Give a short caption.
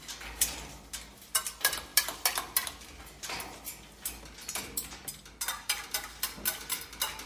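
Cockatoo bathing in its stainless steel water cup. It makes a rapid, irregular run of splashes and clatters as it dips and flaps, knocking the metal bowl.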